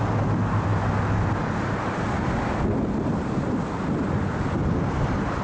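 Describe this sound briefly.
Steady wind buffeting the microphone over waves washing against the shore.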